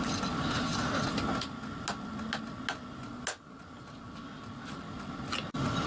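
A small hammer tapping a steel number stamp to mark the figures on a lathe's graduated dial: five sharp taps about half a second apart, then one fainter click near the end.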